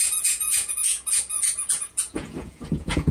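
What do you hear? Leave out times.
A dog in a post-bath frenzy.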